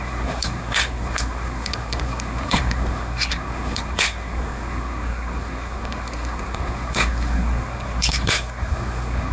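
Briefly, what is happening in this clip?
Metal kiss-lock clasp of a coin purse snapping open and shut: about six sharp clicks at uneven intervals. A few short high chirps from a white-bellied caique fall in between.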